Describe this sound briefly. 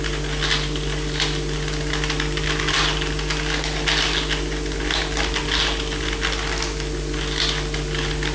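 4x4x4 Rubik's cube being scrambled by hand.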